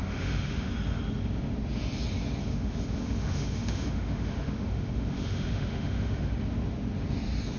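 A man's heavy breathing, about four breaths a couple of seconds apart, over a steady low rumble.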